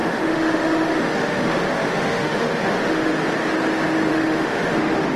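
Steady hum and rush of a New York City subway train standing at a station platform with its doors open, with a low steady tone running through it.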